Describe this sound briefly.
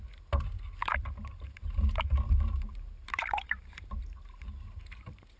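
Water slopping and splashing against a kayak's hull and a low-mounted camera that dips under the surface, over a constant low rumble, with many sharp, irregular knocks and splashes.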